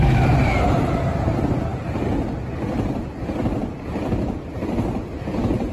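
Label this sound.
passenger train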